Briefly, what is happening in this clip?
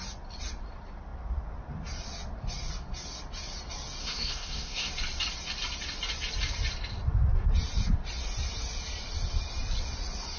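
Aerosol spray-paint can hissing as it sprays, first in many short bursts.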